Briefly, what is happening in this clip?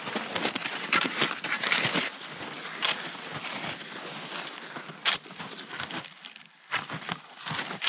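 Steady crunching of strides over crusted, frozen snow, as a skier or walker moves along.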